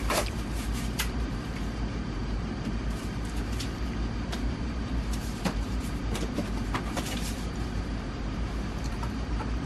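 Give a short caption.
Scattered knocks and clicks from a refrigerator's door panel and cardboard shims being handled and fitted.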